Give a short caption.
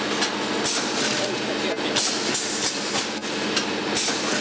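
Vertical form-fill-seal packing machine running.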